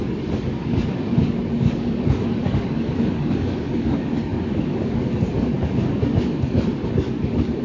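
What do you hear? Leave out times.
Express passenger train of LHB coaches running past at close range, with a steady rumble of wheels on the rails.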